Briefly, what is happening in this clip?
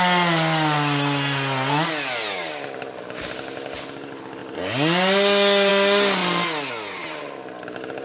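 Chainsaw cutting through a log.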